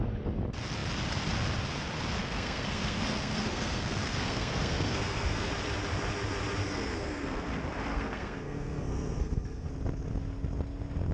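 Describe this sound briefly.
Motorcycle on-board sound: first a heavy wind rush over the microphone with a sport bike's engine note rising and falling underneath.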